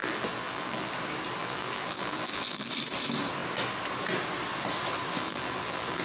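Long wooden spoon stirring thick, jelly-like liquid soap in a plastic basin: wet sloshing, louder for about a second near the middle, with scattered sharp clicks.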